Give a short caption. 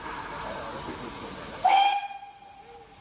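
Steam hissing from GWR pannier tank No. 6430.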